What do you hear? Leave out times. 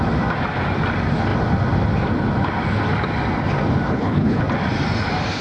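Steam tank locomotives running past, a steady rumble of wheels and working engines.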